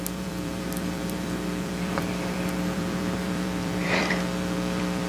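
Steady electrical hum with a few faint ticks and a brief soft rustle about four seconds in.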